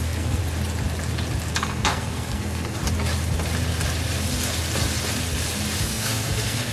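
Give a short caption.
Ground pork, garlic and onion sizzling in a nonstick pan while a spatula stirs and scrapes through it, with a few sharp taps of the spatula against the pan.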